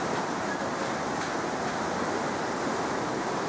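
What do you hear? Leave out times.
Mountain river rushing through white-water rapids over boulders: a loud, steady rush of water.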